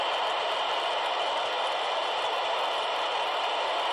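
Steady static hiss from a handheld ham radio's speaker, with no voice coming through between transmissions from the International Space Station.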